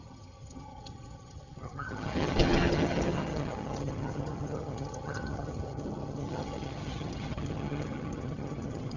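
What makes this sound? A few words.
rumble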